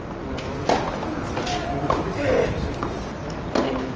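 Two sharp strikes of a tennis racket on the ball, about a second in and again near the end.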